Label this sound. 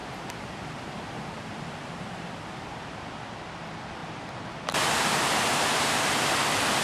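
rushing noise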